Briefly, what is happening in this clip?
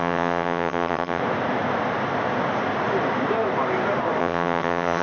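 Inside a Korail Gyeongchun Line electric commuter train coming to a stop at a station.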